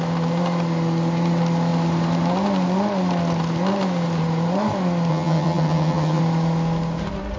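Jet boat's outboard motor running steadily at speed. Its pitch rises briefly and drops back several times in the middle, and the engine sound cuts away near the end.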